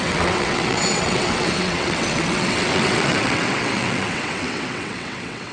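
Diesel engine of a Hino coach bus running with a steady rumble and hiss, fading out over the last few seconds.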